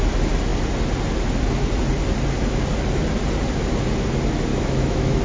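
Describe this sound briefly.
A ship's central air-conditioning plant running, its ventilation fan and heater on: a steady, loud machinery noise with a low hum underneath.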